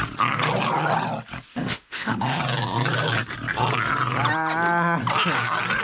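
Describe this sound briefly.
Two young dogs play-fighting, growling and snarling at each other.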